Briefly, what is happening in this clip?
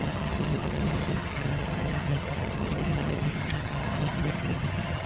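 Wind buffeting the microphone together with the tyre rumble of a mountain bike being ridden on city streets.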